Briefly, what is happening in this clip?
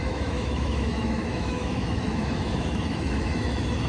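An intermodal freight train's flatcars, loaded with truck trailers, rolling past at speed: a steady rumble and clatter of steel wheels on rail.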